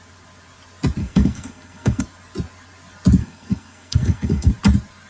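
Computer keyboard being typed on: a run of about a dozen quick keystroke clicks in an uneven rhythm, starting about a second in.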